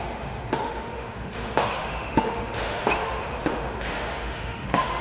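Badminton rackets striking a shuttlecock during a doubles rally: about seven sharp cracks, spaced irregularly from half a second to a second apart, echoing in a large hall.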